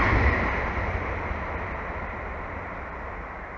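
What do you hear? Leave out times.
České dráhy InterPanter electric multiple unit passing, its wheels running on the rails.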